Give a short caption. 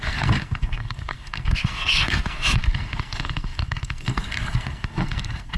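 A hooked brown trout splashing at the surface of shallow creek water as it is brought to hand, with wind rumbling on the microphone and irregular knocks of handling noise.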